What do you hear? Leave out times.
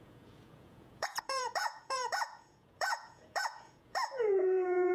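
Rubber chicken toy squeaks dubbed over a husky.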